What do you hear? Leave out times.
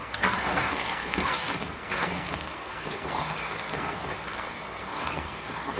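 Spatula stirring wet rice and tomato puree in a stainless steel pot.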